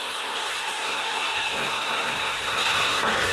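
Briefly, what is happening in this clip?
Vevor portable bandsaw cutting steel pipe: a steady motor whine with the blade rasping through the metal.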